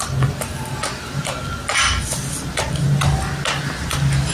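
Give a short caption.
A hand mixing and squeezing bakso paste in a plastic bowl: an irregular run of clicks and squelches as the fingers work the dough and slap against the bowl.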